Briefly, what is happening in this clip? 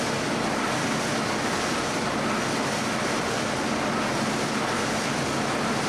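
Old flywheel-type power shear running with a loud, steady mechanical clatter while 16-gauge sheet steel is cut to size. A few sharp clanks stand out.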